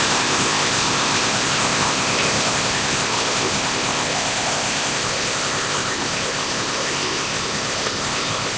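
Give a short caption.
Waterfall in a forest, a steady dense rush of falling water.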